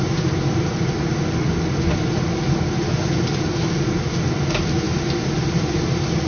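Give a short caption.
Steady hum of a kitchen range hood fan over a gas stove, with garlic and onion frying in oil in a nonstick pan and a few faint scrapes of the spatula against the pan.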